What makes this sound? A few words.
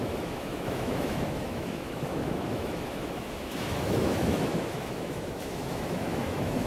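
water noise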